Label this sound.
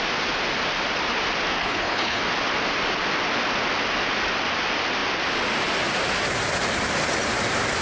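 running water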